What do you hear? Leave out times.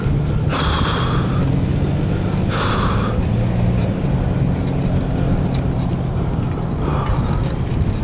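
Steady wind noise on the microphone of a moving bicycle.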